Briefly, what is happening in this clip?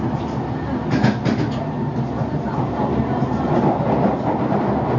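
Inside a C151 MRT train running at speed: a steady rumble of wheels on rail.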